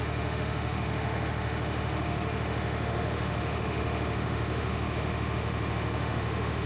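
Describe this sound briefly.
Steady drone of heavy hydraulic machinery running as a grapple arm swings a scrap car shell into a car baler's chamber.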